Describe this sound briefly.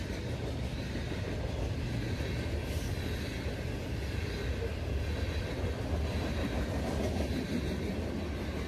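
Freight train of tank cars and covered hoppers rolling steadily past close by, a loud, even running noise of wheels on rail.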